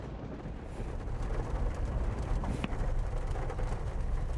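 Steady heavy rain, an even hiss with a low rumble underneath, and a single click near the middle.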